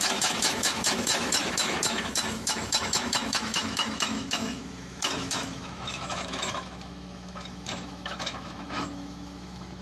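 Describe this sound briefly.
Excavator-mounted SAT800 hydraulic rock breaker hammering its chisel into rock.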